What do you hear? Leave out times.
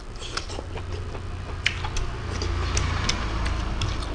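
Close-miked mouth sounds of a person eating boiled leafy greens by hand: chewing with many short, wet clicks and smacks of the lips and tongue.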